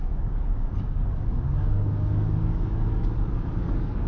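Low, steady drone of a 2020 Ram 1500 EcoDiesel's 3.0-litre V6 turbodiesel heard from inside the cab as the truck accelerates at highway speed, with road and tyre noise underneath.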